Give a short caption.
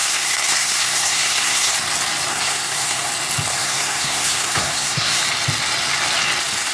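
Chicken sizzling in hot oil in a frying pan, the hiss dipping and swelling as it is turned and stirred.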